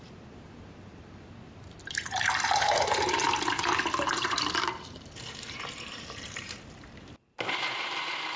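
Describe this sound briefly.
Kitchen handling sounds: light knocks and rustles as parsley is handled and dropped into a glass blender jar.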